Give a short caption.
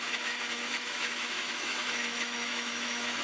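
Electric mixer grinder running steadily, grinding coriander leaves, raw mango and curd into chutney in a small steel jar.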